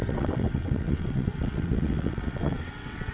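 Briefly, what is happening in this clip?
Motor and propeller of a radio-controlled model airplane in flight, a steady high-pitched drone, under a gusty low rumble of wind on the microphone.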